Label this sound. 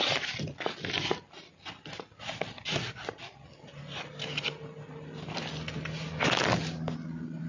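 food wrapper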